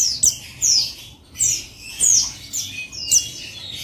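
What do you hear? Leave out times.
Male buxtoni white-eye (pleci, Oriental white-eye) calling a rival.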